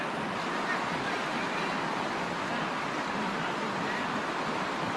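Fast, shallow river running over rocks: a steady, even rush of water.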